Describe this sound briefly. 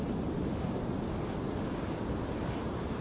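Ocean surf washing up a sandy beach, a steady rush of noise, with wind buffeting the microphone.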